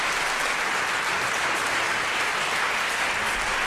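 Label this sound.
audience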